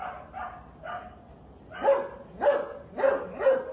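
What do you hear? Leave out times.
A dog barking at cats through wire mesh, in bouts of short, sharp barks.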